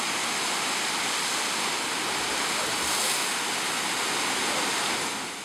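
Sea surf washing steadily, fading out near the end.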